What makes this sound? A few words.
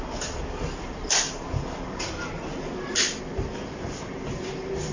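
hand clap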